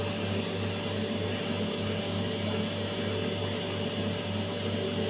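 Steady low machine hum with a thin, faint whine over an even hiss: the room's background sound.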